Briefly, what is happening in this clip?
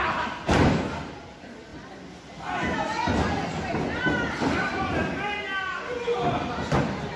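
Wrestlers' bodies hitting the ring mat with heavy slams.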